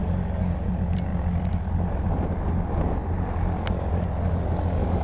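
Small propeller aircraft's engine running steadily at idle, a loud, even drone.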